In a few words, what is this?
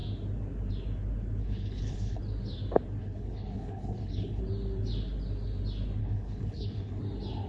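bird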